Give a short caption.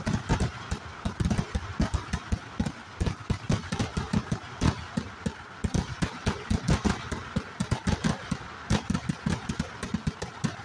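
Eeduvedi firework barrage.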